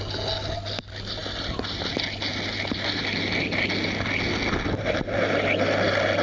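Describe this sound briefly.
Aquarium filter pump running with a steady mains hum and the rush of water through its outlet.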